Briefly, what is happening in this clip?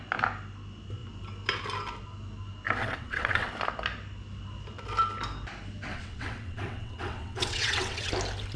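Countertop blender grinding chunks of coconut flesh with water to make coconut milk. First come scattered knocks and clinks as the glass jar is handled.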